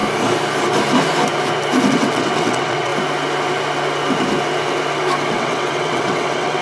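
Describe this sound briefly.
Qidi Tech X-one2 3D printer printing: its stepper motors drive the print head back and forth with a steady whine of several tones and small irregular clicks.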